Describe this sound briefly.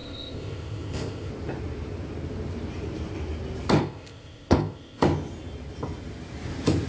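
Meat cleaver chopping a country chicken into pieces on a thick wooden log chopping block.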